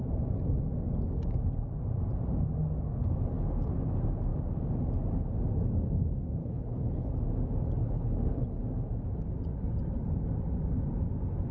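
Steady road noise inside a car cabin at highway speed: tyre and engine noise with no pauses.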